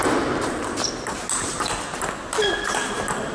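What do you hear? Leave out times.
A table tennis doubles rally.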